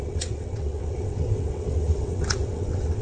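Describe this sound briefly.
Small motor and gearbox of an HO-scale brass steam locomotive being handled under power: a low steady hum, a few faint clicks.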